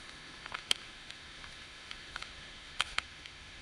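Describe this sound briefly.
Heavy rain falling on wet pavement: a steady hiss with scattered, irregular sharp ticks.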